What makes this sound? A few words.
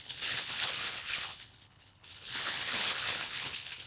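rustling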